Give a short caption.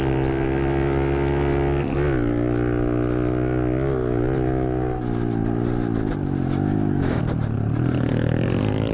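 Pit bike engine being ridden hard, revving up and down with the throttle and gear changes.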